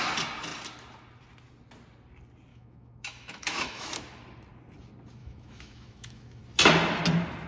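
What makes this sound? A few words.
impact driver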